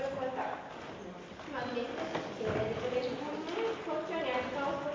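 A girl's voice reading aloud from a paper in continuous speech.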